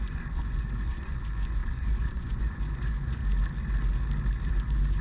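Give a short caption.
Steady loud rumble of a fatbike riding over packed snow, picked up by a handlebar-mounted action camera: the wide tyres rolling and the mount's vibration and wind noise on the microphone.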